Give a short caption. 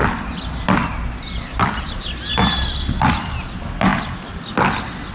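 Beach tennis racquets striking the ball in a quick volley rally.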